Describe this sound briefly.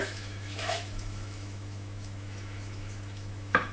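Wooden spoon scraping and knocking in a frying pan and a ceramic baking dish as minced-lamb sauce is spooned out and spread.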